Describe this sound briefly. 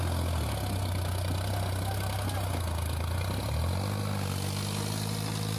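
Sonalika DI 745 III tractor's three-cylinder diesel engine working hard, hauling a trolley loaded with sand out of soft ground.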